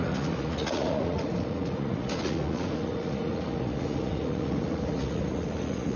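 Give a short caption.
A steady hum and hiss, broken by a few sharp clicks.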